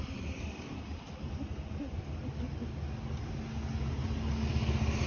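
Road traffic going by close at hand, with a motorbike's engine humming steadily and growing louder toward the end.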